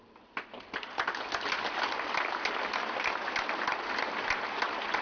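Theatre audience applauding. The applause breaks out about half a second in and swells to full strength within a second, with many sharp individual claps standing out above the general clapping.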